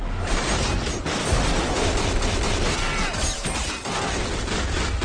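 Rapid automatic gunfire, many shots in quick succession, starting about half a second in and running in dense bursts.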